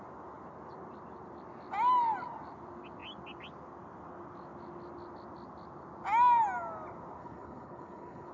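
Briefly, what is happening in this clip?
Golden jackal calling.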